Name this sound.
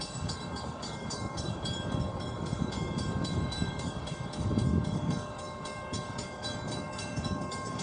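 crossing bell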